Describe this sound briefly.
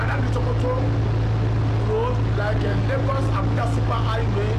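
A man talks over a loud, steady low hum from the onboard equipment of a light-rail metro car standing at the station.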